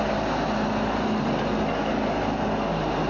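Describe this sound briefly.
Bobcat 873 skid steer loader's 73.5 HP Deutz diesel engine running steadily while the loader arms are raised.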